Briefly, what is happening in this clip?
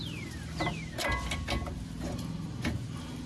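Metal clanks and clicks as a Honda Pilot front brake caliper is slid over the new pads onto its bracket.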